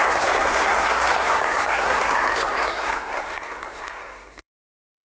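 Audience applauding, a dense steady patter of many hands clapping that dies away about three and a half seconds in and cuts off suddenly about four and a half seconds in.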